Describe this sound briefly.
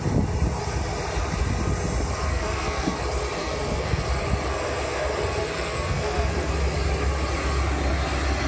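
A trolley sightseeing train's diesel locomotive running as the train pulls out.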